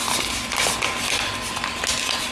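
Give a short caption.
A sheet of A4 paper rustling and crackling as hands fold and crease it, with many short, irregular snaps of the paper.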